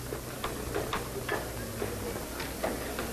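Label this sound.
dishes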